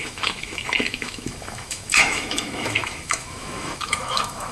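Close-miked mouth sounds of eating: chewing with wet smacks and clicks, one sharper smack about two seconds in.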